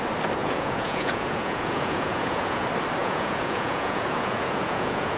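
Strong wind off the winter sea mixed with surf: a steady rushing noise with no let-up, with a few short clicks about half a second in and again near the end.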